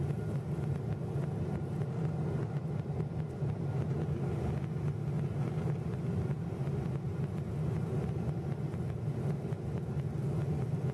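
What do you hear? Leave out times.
Steady low cabin noise inside a Boeing 777-300ER climbing near 29,000 feet: its GE90-115B turbofans at climb power blended with air rushing past the fuselage.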